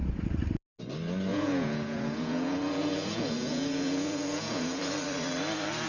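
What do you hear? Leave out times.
Kawasaki KX250 motocross dirt bike engines revving up and down as they are ridden hard over dirt, the pitch rising and falling again and again.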